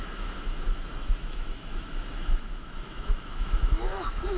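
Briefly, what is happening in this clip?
Breaking whitewater surf rushing around a stand-up paddleboard, heard close on an action camera with wind on the microphone.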